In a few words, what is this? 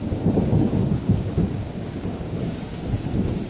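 thunderstorm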